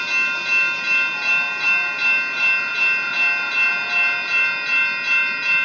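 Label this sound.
crossing bell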